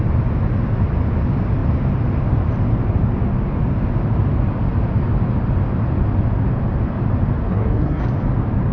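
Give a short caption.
Steady low rumble of city traffic noise, even and unbroken.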